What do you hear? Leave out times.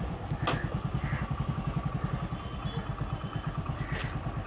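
Motorcycle engine idling with an even low putter, with two sharp clicks along the way.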